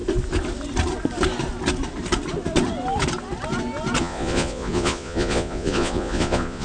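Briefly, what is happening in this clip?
Indistinct voices of nearby trail runners, with a run of short sharp footfalls and knocks as they climb a dirt path and steps.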